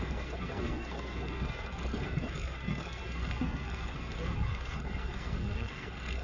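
Steady low rumble of a sportfishing boat's engine under way, while a spinning reel is cranked in by hand.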